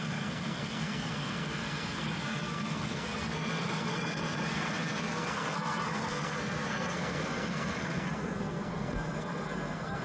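Helicopter engine and main rotor running steadily on the ground, heard from inside the cabin, with a loud, even drone.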